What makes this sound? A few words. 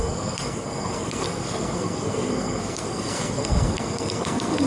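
room tone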